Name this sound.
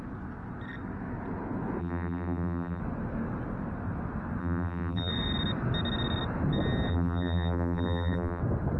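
pinpointer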